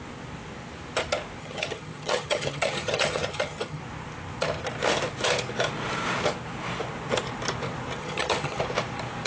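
Irregular sharp plastic clicks and clacks from a small toy gator-whacking game as a cat paws and mouths at its little plastic gators. The clicks come in uneven clusters, some close together, and stop a couple of seconds before the end.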